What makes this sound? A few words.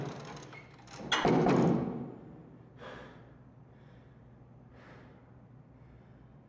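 door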